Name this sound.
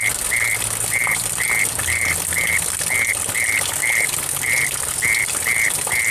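mole cricket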